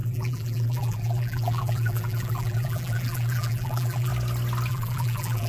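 Water trickling and dripping into a sump pit as it fills, over a steady low hum.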